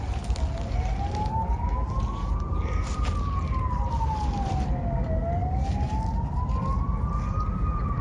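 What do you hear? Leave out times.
Emergency vehicle siren in a slow wail.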